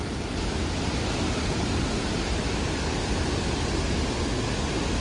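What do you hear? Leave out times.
Flood water pouring through a dam's open spillway gates and crashing into the river below: a loud, steady rushing noise. The gates have been lifted to release flood water.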